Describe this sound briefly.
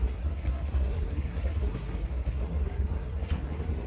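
Boxcars of a Norfolk Southern mixed freight train rolling past: a steady low rumble of wheels on rail, with a few faint clicks.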